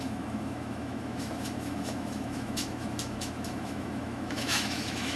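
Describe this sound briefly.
A few faint ticks.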